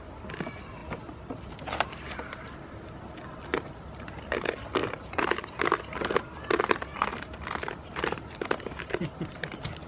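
Goats taking food from a hand and chewing it, with irregular crunching and crinkling sounds, thicker in the second half.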